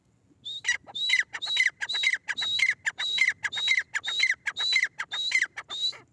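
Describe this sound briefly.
Grey francolin calling.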